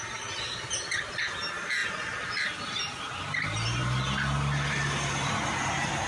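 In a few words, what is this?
lorikeet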